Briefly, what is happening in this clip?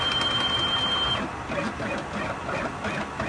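Stepper motors of a CNC pen plotter driving the pen across paper: a buzzing, stuttering whir that changes with each curve of the stroke.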